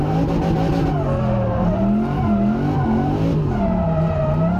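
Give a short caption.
Twin-turbo LS V8 of a Nissan 350Z drift car revving up and down again and again through sustained drifts, with the rear tyres squealing.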